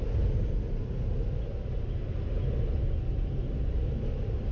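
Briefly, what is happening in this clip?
Steady rumble of a car being driven.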